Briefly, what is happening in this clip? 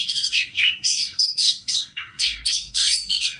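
Oriental magpie-robin singing loudly and without pause, a rapid, varied stream of whistles and chirps.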